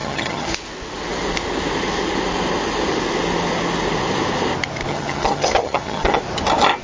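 Butane lighter lit and its flame hissing for a few seconds while it melts the cut end of nylon paracord, over a steady low hum. Several short, loud sounds come near the end.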